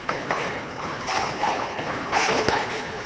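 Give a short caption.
Table tennis multiball drill: plastic ping pong balls clicking off paddles and bouncing on the table in quick, steady succession.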